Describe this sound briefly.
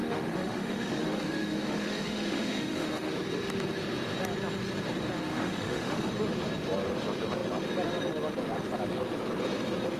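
San Francisco cable car running along its street rails: a steady rumble and clatter from the car and track.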